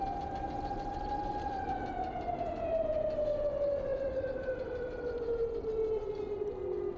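Whine of an RC crawler's brushless motor and geared drivetrain (Hobbywing AXE540 2300KV motor) crawling over rock under load, with a rough grinding noise underneath. The whine holds steady, then drops slowly in pitch over several seconds as the truck slows on the climb, and rises sharply again near the end.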